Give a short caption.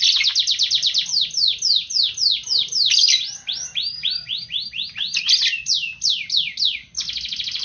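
Caged lovebirds chattering.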